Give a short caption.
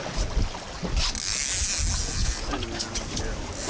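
Wind rumbling on the microphone aboard an open boat at sea, with three short spells of hiss and scattered small clicks.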